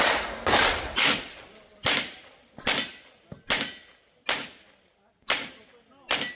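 Pistol shots fired by an IPSC competitor during a timed stage: about nine sharp reports, three in quick succession at the start, then single shots spaced under a second apart.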